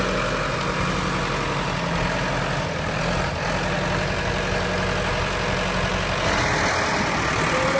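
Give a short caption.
Ford County 754 timber tractor's diesel engine running while its hydraulic crane works a grapple.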